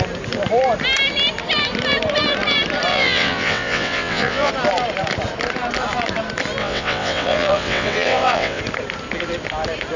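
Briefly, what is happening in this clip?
Children's high-pitched voices calling and chattering on an outdoor football pitch, with adult spectators talking in the background.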